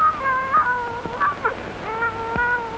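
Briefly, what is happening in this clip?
A puppy whining and whimpering in high, wavering cries that go on almost without pause.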